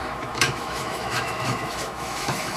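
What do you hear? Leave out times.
Irregular light metallic clicks and scrapes of a screwdriver working at a Moen Posi-Temp shower valve cartridge.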